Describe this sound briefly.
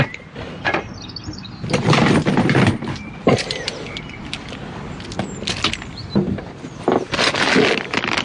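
Aluminium antenna tripod and a coil of coax cable being handled and carried: repeated clinks, knocks and rattles of the metal legs, with bursts of rustling between them.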